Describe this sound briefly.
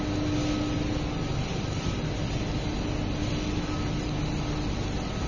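Textile printing line machinery running steadily: an even mechanical noise with a constant hum, as printed fabric feeds over the rollers.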